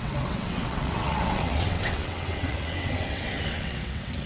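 Low engine rumble of a passing motor vehicle, swelling about one and a half seconds in and then easing off.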